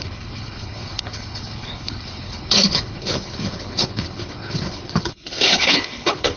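Metal cooking pots clinking and knocking as a puttu steamer pot is handled and opened: a string of sharp clatters, loudest a little before the end.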